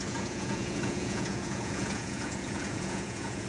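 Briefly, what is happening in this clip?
Lentil threshing machine running with a steady mechanical hum, while a stream of threshed lentil seed pours from its metal outlet chute onto the pile with a continuous rushing hiss.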